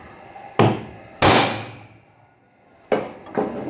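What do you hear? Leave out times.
A hammer striking steel on a metal workbench: several single blows, a few of them ringing briefly.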